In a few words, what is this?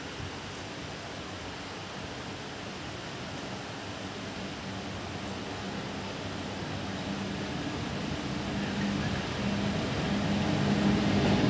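passing train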